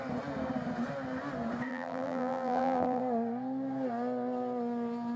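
Rally car engine held at high, nearly steady revs for several seconds, its pitch dipping slightly a couple of times.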